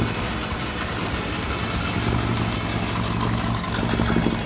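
Car engine idling steadily with a low, even hum.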